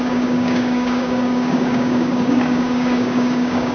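Steady electrical hum with faint hall room noise, and a few soft footsteps on the stage floor.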